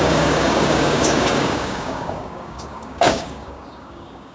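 Pickup truck engine running with a low, steady hum, then dying away over the next two seconds. A single sharp knock comes about three seconds in.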